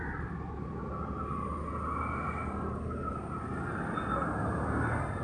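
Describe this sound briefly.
An engine running at a steady idle, a low even hum, with open-air background noise.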